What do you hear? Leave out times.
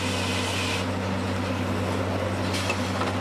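Hurdle two-headblock circular sawmill running: a steady low drone of the mill's drive.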